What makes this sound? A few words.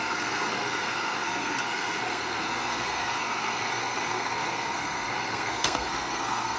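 heat gun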